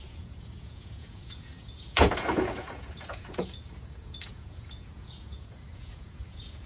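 A shovelful of earth is thrown into a grave. About two seconds in there is one loud thud, and soil and stones patter down for about half a second. A few light ticks follow.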